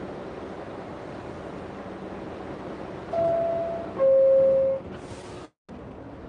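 New York City subway car's two-note descending door chime, a higher tone about three seconds in and a louder lower one right after, over the steady rumble of the car; the chime signals the doors are about to close. A short hiss follows, and the sound cuts out for a moment near the end.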